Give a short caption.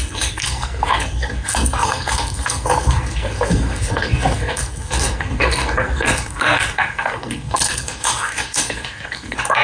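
Close-up chewing and wet mouth smacking of someone eating rice and curry.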